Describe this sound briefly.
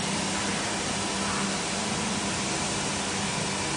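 1997 Citizen Cincom L32 sliding-head CNC lathe running, a steady machine hum with an even hiss.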